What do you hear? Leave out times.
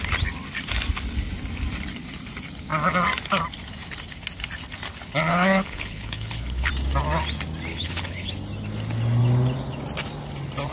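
Pekin ducks quacking while they feed.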